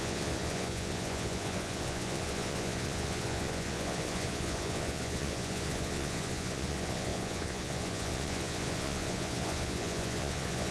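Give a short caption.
Four Wright R-1820 Cyclone nine-cylinder radial engines of a B-17 bomber running together at idle, a steady, unchanging rumble.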